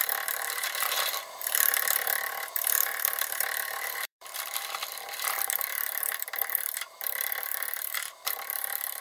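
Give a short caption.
Bowl gouge cutting the outside of a spinning willow bowl blank on a wood lathe.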